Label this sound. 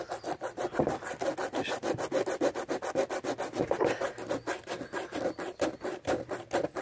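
hand scraping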